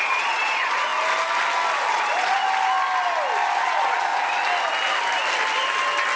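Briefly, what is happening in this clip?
Theatre audience applauding steadily and at length, with whoops and shouts from the crowd rising over the clapping throughout.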